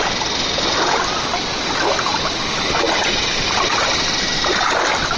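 Water splashing and sloshing in short, irregular bursts, as from people moving through water.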